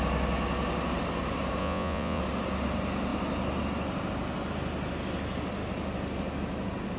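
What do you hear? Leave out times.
Diesel engine of a Class 43 InterCity 125 (HST) power car working hard as the train pulls away from a standstill.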